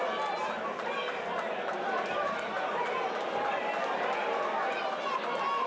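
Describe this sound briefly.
Boxing-match spectators, many voices talking and calling out over one another in a steady din.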